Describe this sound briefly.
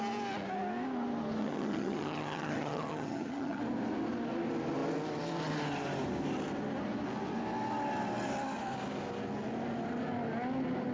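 Engines of several Lightning Sprint cars racing together, their notes rising and falling in pitch, overlapping throughout.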